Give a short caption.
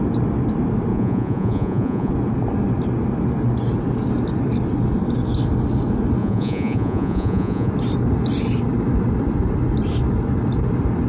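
Baby killdeer chicks peeping: short, high, thin peeps that come singly or a few at a time, scattered throughout, over the steady low hum of a space heater's fan.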